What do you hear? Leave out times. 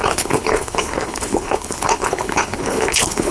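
Close-miked chewing and biting of sauce-glazed grilled chicken.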